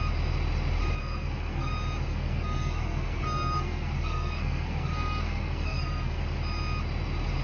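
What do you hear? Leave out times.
Reversing alarm on a heavy earthmoving machine beeping at an even rate over its diesel engine running.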